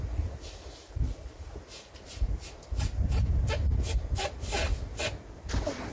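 Short, irregular rubbing squeaks from hands working a rubber party balloon, repeated a dozen or so times, faint.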